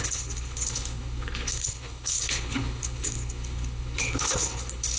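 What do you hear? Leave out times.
Irregular clicks and light metallic clinks as wire connectors and small parts inside a Saeco Magic Deluxe espresso machine are handled and unplugged to take out the boiler, over a steady low hum.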